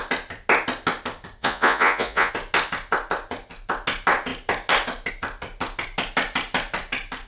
Sound effects > Human sounds and actions
A series of me recording multiple takes in a medium sized bedroom to fake a crowd. Clapping/talking and more original applause types, at different positions in the room. Recorded with a Rode NT5 XY pair (next to the wall) and a Tascam FR-AV2. You will find most of the takes in the pack.
Applaud, Applauding, Applause, AV2, clap, clapping, FR-AV2, individual, indoor, NT5, person, Rode, solo, Solo-crowd, Tascam, XY